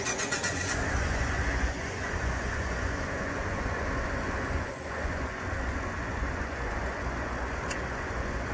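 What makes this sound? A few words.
truck engine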